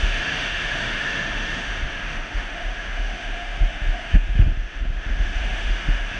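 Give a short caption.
Wind buffeting the microphone of a skier's action camera, over the steady hiss and scrape of skis running on packed snow.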